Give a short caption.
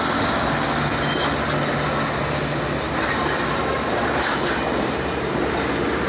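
Railroad passenger cars rolling slowly past. Steel wheels rumble on the rails.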